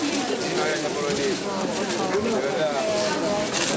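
Several people talking at once, their voices overlapping into unintelligible chatter.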